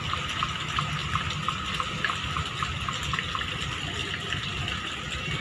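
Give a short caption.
Steady rushing hiss of open-air ambience.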